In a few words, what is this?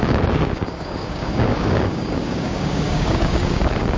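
dirt bike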